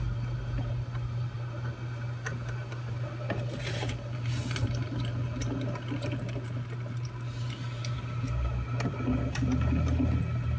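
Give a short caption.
Black & Decker SpaceMaker drip coffee maker heating up after being switched on.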